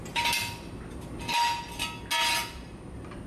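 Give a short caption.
Steel floor jack being worked under a car: a series of metallic clanks and clinks from the jack and its handle.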